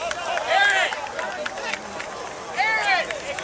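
Voices shouting on a football sideline: two loud, drawn-out yells, about half a second in and again about two and a half seconds in, over softer chatter from the players and crowd.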